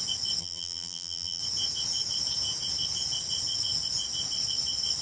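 Spirit box scanning radio static: a steady hiss with high whining tones and a sharp, regular pulse about four times a second, with no clear voice coming through.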